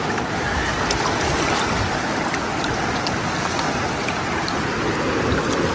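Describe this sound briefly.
Steady rush of a shallow creek flowing over rocks, with water washing through a plastic gold pan dipped and swirled at the water's edge. A few faint clicks sound here and there.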